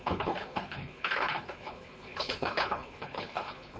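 Plastic filter housings of a reverse-osmosis water filter being screwed tight by hand: faint, scattered small clicks and knocks of plastic in several short groups.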